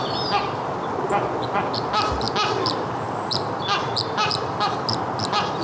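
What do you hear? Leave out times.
A flock of Chilean flamingos calling: a dense run of short, goose-like honks, many overlapping, over the constant low hubbub of the flock.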